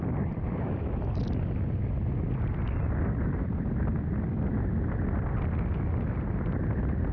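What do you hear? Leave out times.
Steady loud rush of wind buffeting an action camera's microphone and water spraying at speed while barefoot water skiing off a ski boat's boom, with the towboat's engine underneath.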